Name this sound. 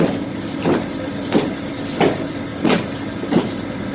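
marching footsteps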